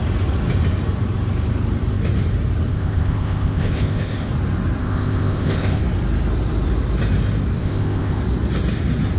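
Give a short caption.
A freight train rolling past: a steady low rumble with scattered sharp clicks and rattles.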